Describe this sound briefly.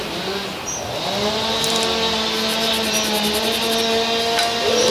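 A chainsaw and a wood chipper running in the background: a small engine revs up and holds at a steady high pitch several times.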